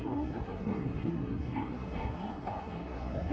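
Steady low rumble of a Yamanote Line commuter train running, heard from inside the car. A recorded onboard announcement voice carries on over it.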